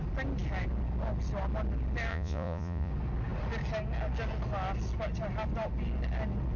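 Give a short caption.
Steady low rumble of road and engine noise inside a moving car's cabin, with a voice talking over it.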